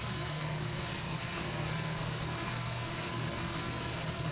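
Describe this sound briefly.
Jet JMD-15 mill/drill converted to CNC, its spindle running while an end mill cuts a slot into a brake rotor. The machine noise is steady, with a high whine running over it.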